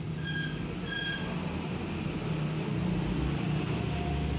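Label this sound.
engine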